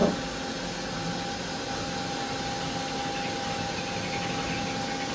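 Milltronics TRM3016 CNC mill's spindle turning a 1/2-inch drill as it deepens a hole in a steel ring, run dry without coolant: a steady machine hum with a constant high whine.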